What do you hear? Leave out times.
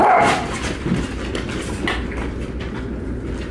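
Several dogs barking in short, irregular outbursts, with sharp clicks in between.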